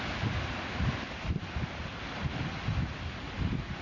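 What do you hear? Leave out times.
Wind buffeting the microphone in irregular gusts over a steady wash of small waves breaking on the shore of a breezy bay.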